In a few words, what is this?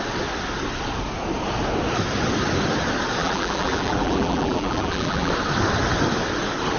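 ocean waves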